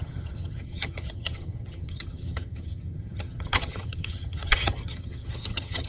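Paper banknotes and cash envelopes being handled: soft rustles with scattered light clicks and taps, two sharper ones about three and a half and four and a half seconds in.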